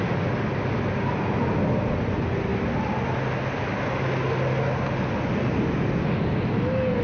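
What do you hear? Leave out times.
Steady low rush of moving water inside a lazy-river cave, with fountains and a waterfall running and water lapping against a waterproof camera held at the surface.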